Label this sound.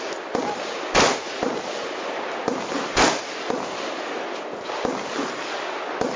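shotgun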